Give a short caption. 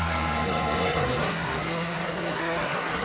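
Steady roar of road traffic and rail noise.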